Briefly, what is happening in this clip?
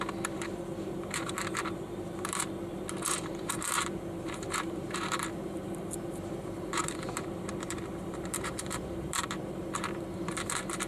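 Small hard plastic building-brick pieces clicking and rattling as they are handled.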